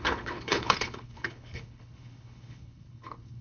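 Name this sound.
PC case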